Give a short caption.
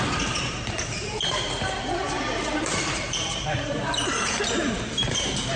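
Badminton rally in a large hall: sharp racket strikes on the shuttlecock at irregular intervals, echoing, over steady background chatter from players on nearby courts.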